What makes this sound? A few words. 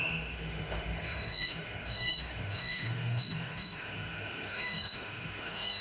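nail drill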